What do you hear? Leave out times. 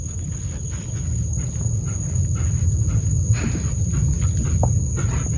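Straw bedding rustling and crackling under a German Shepherd's paws as she moves about.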